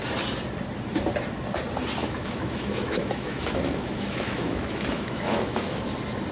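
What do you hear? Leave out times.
Light kitchen handling sounds while preparing candied yams: scattered small clicks, taps and rubbing.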